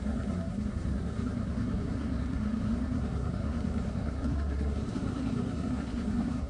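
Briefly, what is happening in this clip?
Drag race car engines idling loudly with a pulsing, lumpy rumble.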